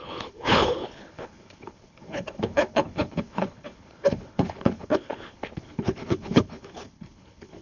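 Hard plastic Audi A2 headlamp unit knocking and clicking against the front panels as it is pushed and wiggled onto its mounting clip, a quick run of irregular knocks through the middle. A short loud rush of breath-like noise about half a second in.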